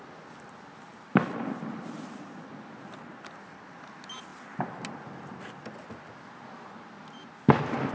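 Aerial firework shells bursting: three sharp booms, about one, four and a half and seven and a half seconds in, each trailing off in a rolling echo. The last boom is the loudest.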